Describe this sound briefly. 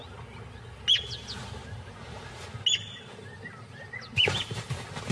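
Plover giving sharp, repeated alarm calls in clusters as it attacks a monitor lizard raiding its nest.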